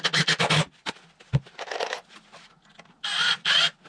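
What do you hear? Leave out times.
Irregular scraping and knocking as a wooden 2x6 concrete form is handled and shifted on a concrete floor, with the rustle of a heavy jacket and gloves.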